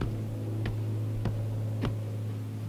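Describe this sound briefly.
Homemade wooden hand tamper, a block of wood on a sapling handle, thumping down on damp red clay in a footing trench.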